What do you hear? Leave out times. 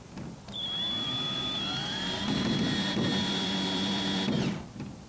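Power drill driving a screw into a wooden door frame to fasten a barrel bolt.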